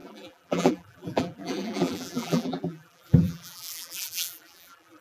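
Hands handling small metal engine parts on a cardboard box, with irregular rubbing and rustling and one sharp knock about three seconds in as a part is set down, followed by a short rustle.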